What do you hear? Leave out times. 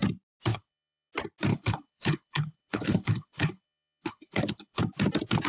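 Typing on a computer keyboard: quick irregular runs of keystroke clicks with short pauses between them.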